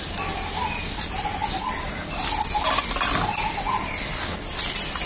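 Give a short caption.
Hands squeezing the water out of salted, shredded cabbage and onion.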